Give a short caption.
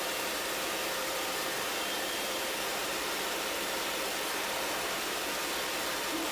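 Automatic sawmill log-processing machinery running as a log is conveyed and fed through: a steady, dense mechanical noise.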